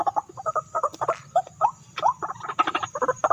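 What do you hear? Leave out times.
White-breasted waterhens calling in quick runs of rough, croaking notes.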